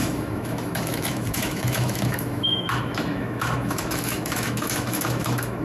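Irregular small clicks and ticks of a precision screwdriver turning the bottom-cover screws of a Dell Precision 3570 laptop, with one brief high squeak a little before the middle.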